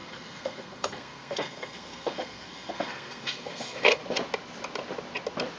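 A string of small sharp clicks and taps from working on the wooden cuckoo clock case and its movement, some in close pairs, with one louder knock about four seconds in.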